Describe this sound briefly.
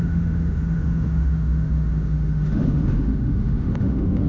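Cabin sound of a Fokker 70 jet landing.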